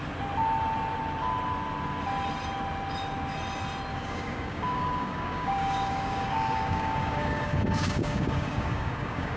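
Diesel locomotive hauling a container freight train past: a steady low rumble of engine and wheels, with thin high squealing tones from the wheels on the curving track that shift pitch every second or two. A quick run of sharp clanks from wheels over rail joints comes about seven and a half seconds in.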